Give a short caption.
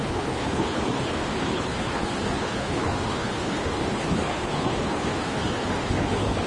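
Water rushing steadily over a low dam spillway, a constant even wash of falling water.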